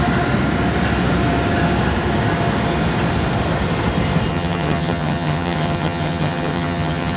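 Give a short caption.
Freight train passing close by.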